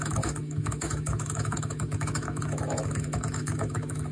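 Typing on a 2008 MacBook Pro's silver laptop keyboard: a quick, uneven run of light key clicks.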